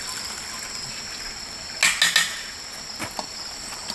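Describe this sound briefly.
Insects droning steadily in the surrounding forest, a high, even buzz.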